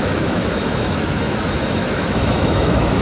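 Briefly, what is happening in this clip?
Steady rush of airflow and turboprop engine noise inside a C-130J's cargo hold with the rear ramp open in flight.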